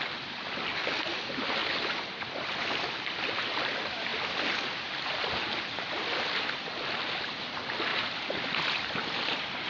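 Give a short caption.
Río Duda in flood.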